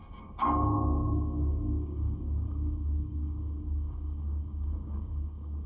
Playing with cables on a strange architecture. Recorded with a contact microphone, stereo, placed onto two metallic cables.
Mont-Saint-Guibert, Belgium, 10 July